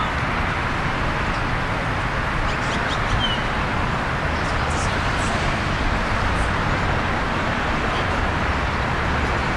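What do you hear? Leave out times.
Steady rumble of road traffic, with a few faint bird chirps now and then.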